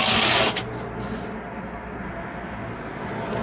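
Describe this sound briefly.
Handling a CD jewel case and its paper booklet: scattered sharp plastic clicks and paper rustling and sliding as the booklet is taken out and its pages are opened.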